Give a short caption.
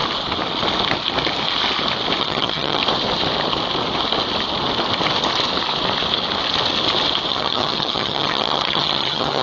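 Mountain bike rolling fast down a loose dirt-and-gravel track.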